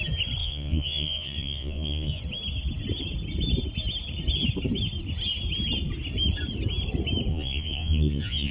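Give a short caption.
A dense, continuous chorus of many small birds chirping rapidly and high-pitched, over a low, gusty rumble.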